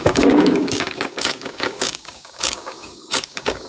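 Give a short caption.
Worm-drive hose clamp on a cam lock fitting's hose being tightened with a nut driver, with metal parts clicking and rattling throughout.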